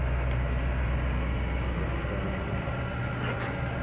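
Diesel engine of a Komatsu PC138US excavator running steadily while it works. Its low hum eases about halfway through, and a few light clicks come near the end.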